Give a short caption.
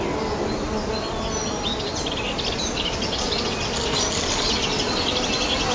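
Outdoor ambience of a steady insect buzz with birds chirping over it.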